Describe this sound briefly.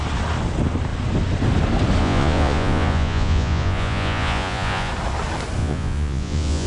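Ford pickup truck driving in four-wheel drive over snow, its tyres churning through the snow under the engine's low rumble, with heavy wind noise on the microphone.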